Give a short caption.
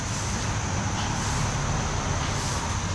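A vehicle engine running steadily with road and wind noise, a continuous low rumble.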